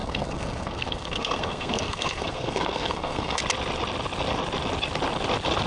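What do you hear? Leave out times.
Titus FTM mountain bike riding fast over a forest dirt trail, heard from a camera mounted on the bike: a steady rolling rattle of tyres and frame, with sharp knocks over bumps.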